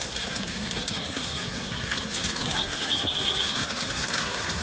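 Zwartbles sheep and lambs eating feed from a trough: faint crunching and clicking throughout. A short, quick bird trill sounds about three seconds in.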